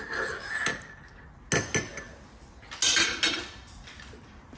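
Metal spoon stirring coffee in a ceramic mug, with light clinks, then two sharp clinks of the spoon against the mug a little under two seconds in. A brief louder noise follows about three seconds in.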